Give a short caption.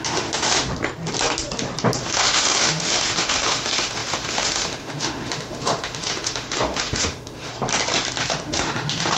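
Foil trading-card pack wrappers and cellophane crinkling as packs are handled and opened, with many quick, light clicks and taps of packs and cards.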